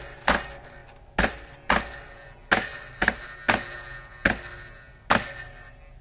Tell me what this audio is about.
210915 0036 retrokeys OMNI ОрельБК-08 ZX
Vintage keyboard "Орель БК-08" (ZXspectrum replica). Recorder - DR100mk3. Mic - Lom Usi Pro (Pair)
button, click, clicking, clicks, computer, key, keyboard, keys, keystroke, laptop, office, press, pushing, radioshack, tapping, touchpad, type, typewriter, typing, UI, vintage